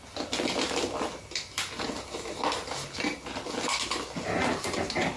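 Deflated PVC vinyl of an Intex inflatable bull rustling and crackling irregularly as it is handled, with a few sharper crinkles.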